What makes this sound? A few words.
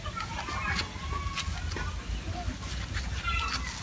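chicken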